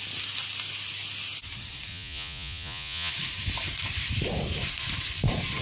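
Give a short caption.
Boiled baby potatoes frying in butter in a non-stick pan: a steady sizzle with scattered pops and crackles, and a silicone spatula turning them now and then.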